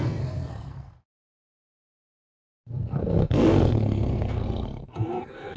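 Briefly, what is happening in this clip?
Tiger roaring.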